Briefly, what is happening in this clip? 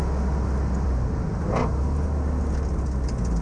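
Shelby Mustang GT350's 5.2-litre flat-plane-crank V8 running at a gentle cruise, heard from inside the cabin over a steady low road rumble.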